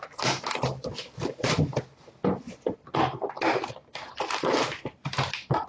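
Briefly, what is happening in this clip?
Irregular crinkling, rustling and tapping as a 2013-14 Panini Playbook hockey card box is handled and opened, its packaging crackling in uneven bursts.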